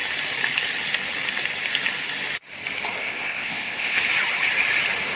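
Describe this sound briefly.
Browned mutton masala sizzling in a hot pan.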